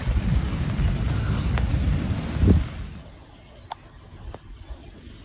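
Outdoor ambience after a rainstorm: a steady rushing noise, heaviest in the low end, for about three seconds, then a sudden drop to faint quiet with a few soft ticks.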